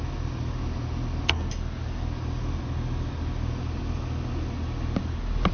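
Steady low electrical hum from a heat pump's outdoor unit while its locked-up compressor sits off on its thermal cutout, drawing no current. A sharp click about one and a half seconds in, and a couple of lighter knocks near the end.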